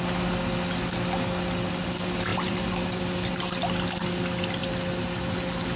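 Cold chocolate milk poured in a thin trickle into bubbling coconut milk and sugar syrup in a pan, with a few small pops of bursting bubbles. A steady low hum lies underneath.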